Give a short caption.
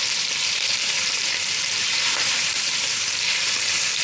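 Beef short ribs searing in hot fat in a cast-iron Dutch oven.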